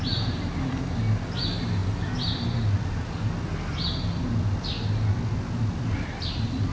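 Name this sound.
bird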